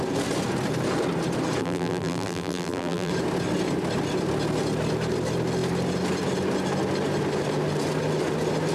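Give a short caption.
Railroad speeder (motorized track car) running down the track: a steady engine drone with rumbling wheel noise on the rails.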